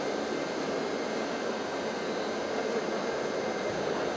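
Steady din of a crowded indoor hall: a dense haze of many distant voices and background noise, with no clear words or single events.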